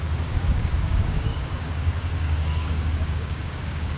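Steady outdoor background noise: an even hiss over a low rumble, with faint distant voices.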